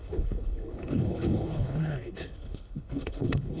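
Fishing gear being handled in a small boat: a few sharp knocks, the loudest a close pair about three seconds in, over a low rumble of handling noise on the camera. A voice is heard briefly in the middle.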